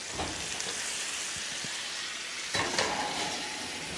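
Stuffed chicken rolls sizzling steadily in a hot skillet. About three seconds in there is a short metal clatter as the pan goes onto the oven rack.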